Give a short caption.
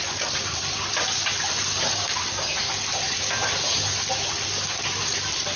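Turkey breast sizzling on a charcoal grill in a steady hiss.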